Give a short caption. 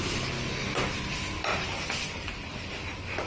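Metal spoon knocking against a bowl while mixing food.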